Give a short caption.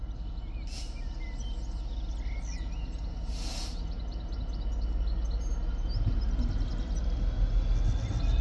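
Class 66 diesel locomotive approaching, its low engine rumble growing steadily louder.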